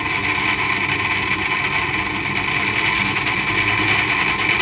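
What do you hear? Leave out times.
San Francisco cable car haul cable running over a large sheave below the street: a steady mechanical whirring with several held tones that never stops or changes.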